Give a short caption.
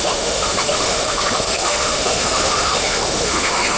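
CNC plasma cutting torch cutting steel plate.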